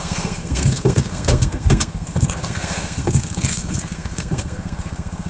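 Steady low hum of a fishing boat's engine, with a run of sharp knocks and thumps about a half to two seconds in and another a little later.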